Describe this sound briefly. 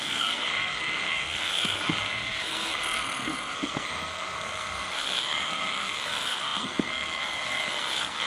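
Hand-held electric clippers running with a steady whine while trimming a dairy cow's tail switch.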